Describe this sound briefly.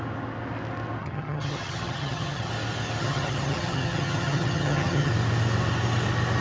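Diesel engines of an approaching Norfolk Southern freight train's locomotives, led by EMD SD70ACe NS 8101, a steady low drone growing slowly louder as the train nears.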